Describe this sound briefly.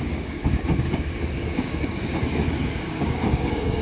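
GWR Hitachi Intercity Express Train passing slowly over a level crossing: a steady low rumble and hum with wheels clacking over the rail joints, and a thin high wheel squeal.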